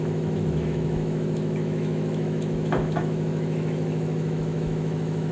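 Steady electrical hum with a low buzz from a running kitchen appliance, with one faint tap about two and a half seconds in.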